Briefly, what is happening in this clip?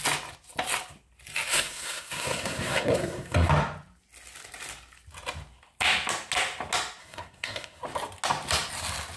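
Cardboard backing card being torn and peeled off a plastic blister pack by gloved hands.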